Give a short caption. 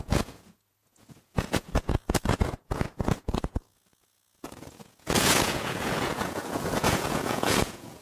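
Handling noise as the phone is gripped and shifted close to the microphone: a quick irregular run of sharp clicks and knocks.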